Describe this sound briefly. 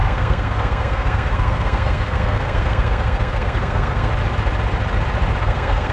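Engine of a Frontier OS27 portable bandsaw mill running steadily at idle.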